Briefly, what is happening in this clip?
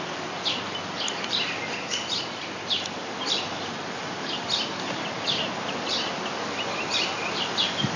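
Small birds chirping, many short sharp chirps following one another continuously over a steady background hiss.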